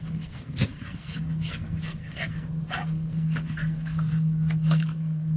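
Black Labrador retriever puppy digging and pawing at sand and pine straw: a run of short scratching scuffs, with the puppy panting. A steady low hum runs underneath.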